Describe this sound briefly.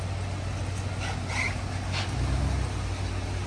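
Street traffic: a steady low rumble of car engines.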